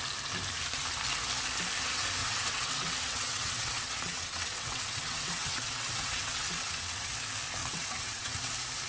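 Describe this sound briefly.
Raw chicken pieces sizzling in hot oil in a nonstick frying pan, stirred with a spatula.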